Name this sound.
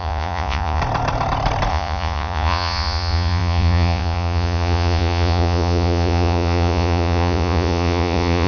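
paramotor engine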